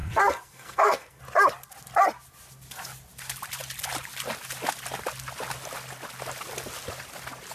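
A dog barks five times, about every half second, eager for a stick held up ready to throw. From about three seconds in, dogs splash and wade through shallow lake water.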